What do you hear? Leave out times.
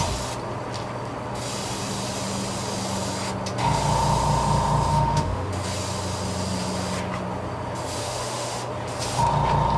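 Airbrush spraying paint, with the steady hum and hiss of its air compressor.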